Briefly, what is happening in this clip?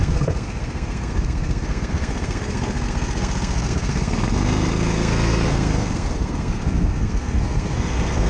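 Rental go-kart's Honda engine running under throttle, heard from the kart itself, its pitch rising and falling with speed through the corners.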